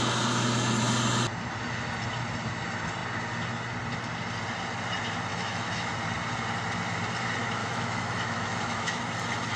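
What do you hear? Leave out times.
Combine harvester and tractor engines running at a steady drone with a constant low hum, working a wheat field.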